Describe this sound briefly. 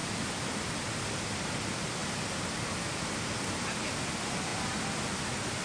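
Steady rushing of a large waterfall in flood, heavy brown water pouring over rock ledges and through rapids.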